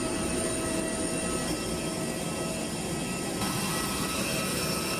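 Jet airliner noise on the apron: a steady rushing drone with several fixed whining tones over it.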